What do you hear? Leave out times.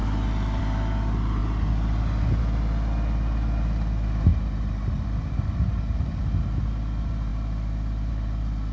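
Kubota GB200 compact tractor's engine running steadily as it pulls a potato ridger along the rows.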